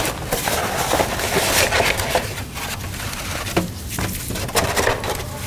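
Egg carton being handled and opened: faint rustling and crinkling with scattered light clicks, the sharpest about four and a half seconds in.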